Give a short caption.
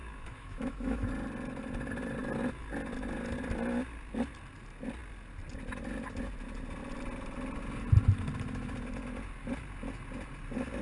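KTM 200 XC-W two-stroke dirt bike engine heard from the rider's helmet.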